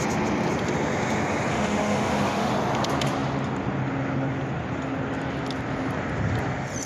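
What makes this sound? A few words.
traffic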